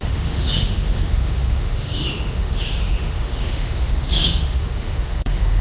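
Birds chirping: about six short, high calls a second or so apart, over a steady low rumble of outdoor background noise.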